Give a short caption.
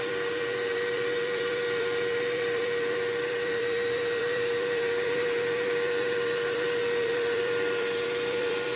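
Vacuum cleaner running steadily, its hose and brush nozzle drawn across carpet, with a constant motor hum and whine.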